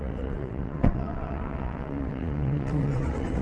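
Steady city street traffic noise from passing and idling cars, with a single sharp knock about half a second in.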